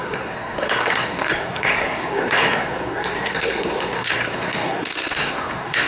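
Hands handling an analog multimeter and its test leads: a scattered series of small plastic clicks and knocks, then a short scraping rustle about five seconds in, as the meter is set up to test the louver safety switch for continuity.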